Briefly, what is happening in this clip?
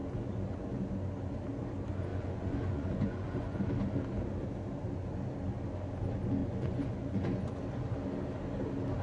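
Amtrak Coast Starlight passenger train running along the track, heard from its rear car: a steady rumble of wheels on rails under a constant low hum, with a few light clicks from the rail joints.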